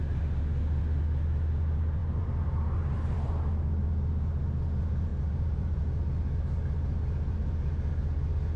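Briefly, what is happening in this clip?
Diesel locomotive hauling a coal train, heard on board: its engine gives a steady, loud low drone.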